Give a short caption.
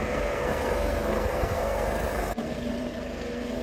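Truck-mounted aerial lift (sky truck) running as its hydraulic boom and work basket are lowered and retracted.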